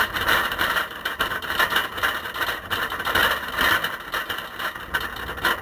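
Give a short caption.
Continuous loud rattling and clattering of a camera shaking in a bicycle's front basket as the bike rides over a paved path, with louder jolts now and then.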